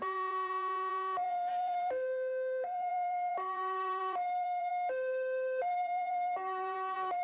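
Two-tone police van siren switching back and forth between a high and a low note, each held about three-quarters of a second; it starts abruptly just after the beginning.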